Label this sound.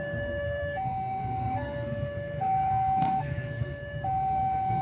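level crossing alarm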